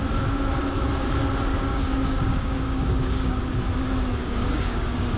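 Steady low rumble of wind on the microphone and tyres on asphalt from a moving bicycle, with a steady humming tone that drops a little in pitch about four and a half seconds in.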